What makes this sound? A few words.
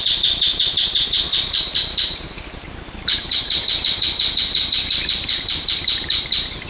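bird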